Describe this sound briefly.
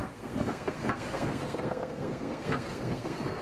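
Western Maryland Scenic Railroad No. 734, a 2-8-0 steam locomotive, moving close by with steam hissing.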